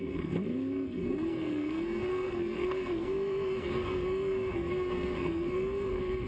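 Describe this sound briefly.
Off-road race car's engine running hard at speed on a dirt track, its pitch climbing and dropping again and again as the throttle is lifted and reapplied.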